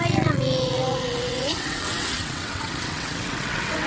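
People's voices, one drawn out into a long held call that rises at its end, over the low running of a small engine that fades out early on.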